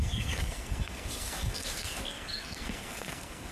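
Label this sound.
bird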